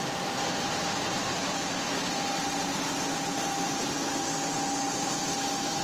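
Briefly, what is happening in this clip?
Vertical turret lathe running under cut, its tool turning a large rotating metal ring and peeling off chips: a steady, even machine noise with a steady high whine throughout.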